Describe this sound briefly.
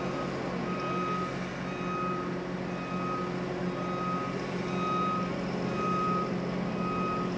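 Backup alarms on heavy vehicles beeping over and over.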